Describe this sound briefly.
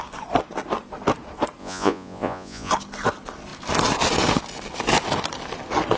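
Biting and crunching mouthfuls of refrozen freezer frost: a rapid, continuous run of crunches.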